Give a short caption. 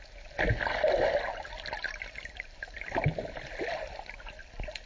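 Water sloshing and gurgling around a GoPro camera held underwater by a snorkeler, swelling unevenly, with a few sharp knocks against the camera.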